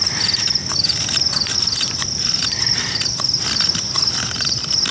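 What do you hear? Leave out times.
Knife blade scraping resinous fatwood into shavings: a run of short, irregular scratchy scrapes. Behind them, insects chirr steadily.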